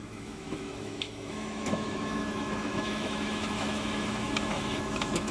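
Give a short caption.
Canon iR 2318 photocopier starting a copy run.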